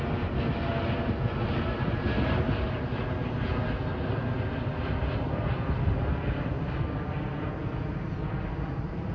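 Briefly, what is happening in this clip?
Boeing 787 Dreamliner climbing out after takeoff: the steady noise of its two jet engines at climb power, heaviest in the low end, with faint tones sliding slowly down in pitch as it flies away.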